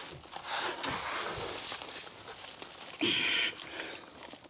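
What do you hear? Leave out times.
Foam-insulated copper refrigerant lineset being dragged and bent by hand across wooden boards: irregular scraping, rustling and knocks.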